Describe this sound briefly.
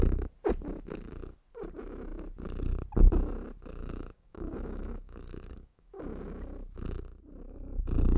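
Domestic cat purring steadily and close up.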